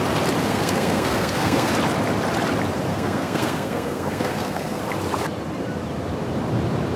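Sea waves washing onto a sandy beach: a steady rush of surf, with wind. The highest hiss thins out about two-thirds of the way through.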